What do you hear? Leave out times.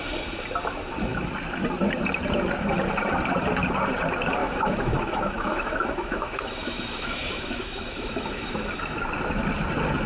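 Scuba diver breathing through a regulator underwater.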